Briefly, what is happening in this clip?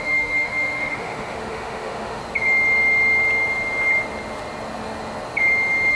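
Genie Z-40/23N RJ boom lift's alarm beeping while the boom is lowered.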